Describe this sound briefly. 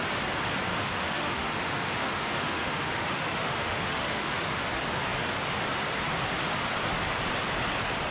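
Mountain stream rushing over rocks and boulders: a steady, unbroken rush of water.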